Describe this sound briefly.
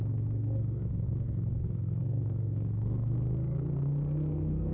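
Yamaha MT-07's parallel-twin engine running at low speed.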